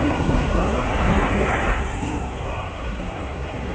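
A car passing on a city street, its noise swelling over the first two seconds and then easing off.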